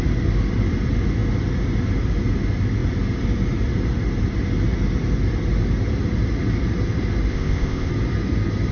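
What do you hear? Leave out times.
Steady low rumble of engine and airflow inside an airliner cabin on final approach.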